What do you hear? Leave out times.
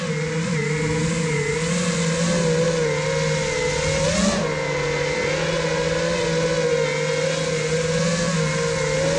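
The four brushless motors and propellers of an iFlight Nazgul Evoque F5 5-inch FPV quadcopter whining steadily as it flies, the pitch wavering with throttle changes.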